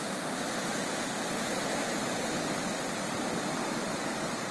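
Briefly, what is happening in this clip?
Small ocean waves breaking and washing up a sandy beach: a continuous hiss of surf that swells now and then as a wave comes in.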